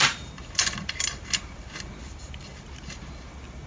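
A small steel hex key set down on a wooden table: one sharp metallic clink with a brief high ring, followed by a few fainter ticks in the next second and a half.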